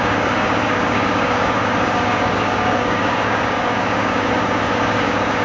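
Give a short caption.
A train's diesel engine running steadily with a low hum.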